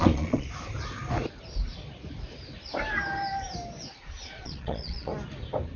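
Farmyard animal sounds: one drawn-out call with a slightly falling pitch about halfway through, among many short high chirps of small birds, with a few scattered knocks.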